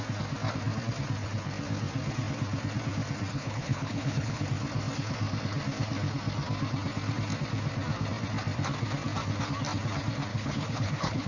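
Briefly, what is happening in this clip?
Engine of construction machinery running steadily at a constant speed, a low, even drone that does not change throughout.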